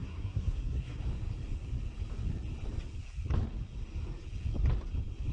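Wind buffeting the microphone and a steady low rumble of knobby tyres rolling fast over a dirt trail on a Propain Spindrift enduro mountain bike, with two sharp knocks as the bike clatters over bumps about three and four and a half seconds in.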